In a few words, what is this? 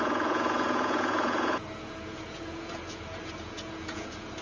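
air compressor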